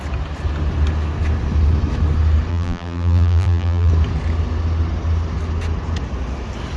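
A vehicle engine idling: a steady low hum, with a few faint clicks over it.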